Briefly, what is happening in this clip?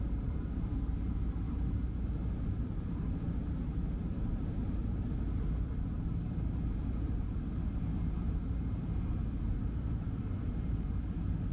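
Boeing 767-300's jet engines heard from inside the cabin at high thrust during the takeoff climb: a steady, heavy low rumble with a few faint steady whining tones above it.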